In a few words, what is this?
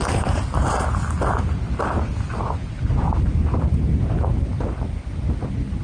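footsteps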